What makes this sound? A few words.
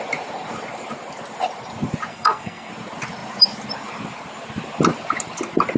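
hands on plastic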